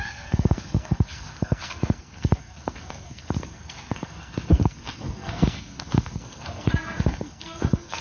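Footsteps of someone walking over grass and bare dirt, heard as irregular low thumps about twice a second, mixed with handling bumps from the handheld phone.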